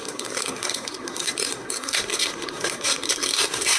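Hands tearing open and crinkling the foil wrapper of a Panini hockey card pack: quiet, irregular crackling and rustling, with a sharp click about two seconds in and a louder crinkle near the end.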